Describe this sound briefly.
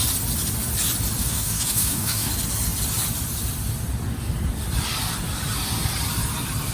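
Water jetting from a pistol-grip hose nozzle into an air-conditioner condenser coil, a steady spraying hiss as the coil cleaner and dirt are rinsed out.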